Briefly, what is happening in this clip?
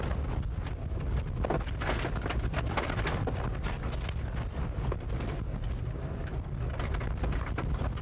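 Nissan Pulsar GTI-R rally car's turbocharged SR20DET engine heard from inside the cabin, running hard on a rough gravel stage, with many sharp knocks and stones rattling against the body.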